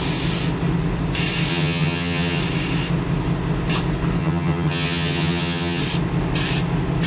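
Air ride suspension bags on a 1951 Chevrolet pickup dumping air: a loud hiss that cuts out and resumes several times as the truck lowers toward the ground. Under it, the pickup's small-block 350 V8 idles steadily.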